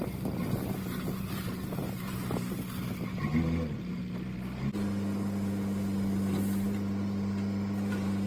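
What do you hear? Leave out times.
Diesel engine of a JCB 3DX backhoe loader running under load, its pitch dropping and rising again several times as the throttle is worked while the machine drives and handles its front loader bucket.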